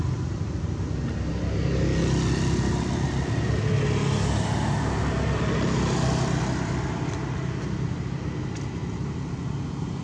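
Road traffic noise: a steady low engine rumble, swelling a few times as vehicles pass.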